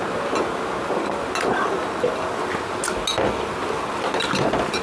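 Metal spoon and white ceramic plate clinking and knocking together in a few sharp clinks as the dish is handled and set down, the loudest cluster about three seconds in.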